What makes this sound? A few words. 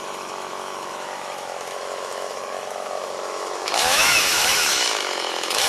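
chainsaw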